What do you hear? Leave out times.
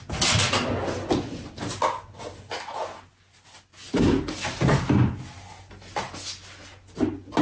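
Clothes rustling and scattered knocks and thumps as laundry is loaded into an LG front-loading washing machine.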